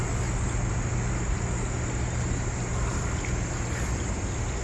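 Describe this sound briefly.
Steady high-pitched chorus of crickets over a constant low hum, with a few faint short chirps now and then.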